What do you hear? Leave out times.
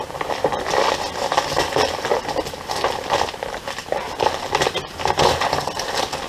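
Plastic courier mailer bag crinkling and rustling as it is cut open with scissors and handled, on and off, with a few sharp louder crackles.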